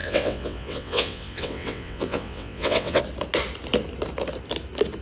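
Silicone stretch lid being pulled over and pressed onto a bowl's rim by hand: faint rubbing and many small clicks and scrapes.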